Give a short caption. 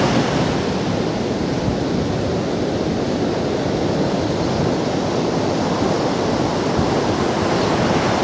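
Ocean surf breaking and washing up a sandy beach, a continuous rushing that swells as waves break, with wind on the microphone.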